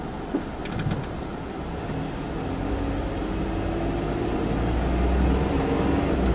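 Car engine and road noise heard from inside the cabin as the car pulls away from a stop. The engine note rises and the sound grows steadily louder over the second half. A few brief clicks come about half a second in.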